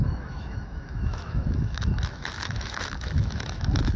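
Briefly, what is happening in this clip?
Low rumble of wind on the microphone with scattered sharp knocks and background voices, over a faint repeating high beep from the beep baseball.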